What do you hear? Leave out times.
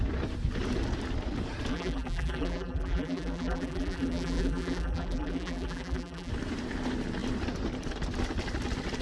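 Mountain bike ridden over a trail, heard from a chest-mounted action camera: constant wind buffeting on the microphone, with tyre rumble and the bike's frame and chain rattling over bumps.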